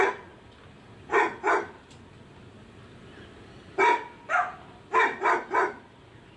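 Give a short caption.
A dog barking in bursts: quick runs of several barks in a row between single barks and short pauses.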